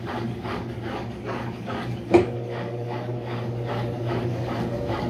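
Mabe Aqua top-load washing machine in its spin cycle: a steady motor hum with a fast, even pulsing as the tub turns, and one sharp knock about halfway through. The tub swings and knocks toward the sides, a sign of worn suspension dampers rather than bad bearings.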